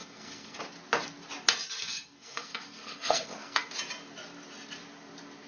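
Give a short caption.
Stainless steel trays clanking and a wooden board knocking as they are shifted and set in place under a plastic cheese mould.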